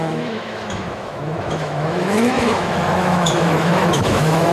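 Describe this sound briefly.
Turbocharged four-cylinder World Rally Car engines at full throttle on a gravel stage, one car after another. The engine note holds high, falls at gear changes and swings up and down through the stage.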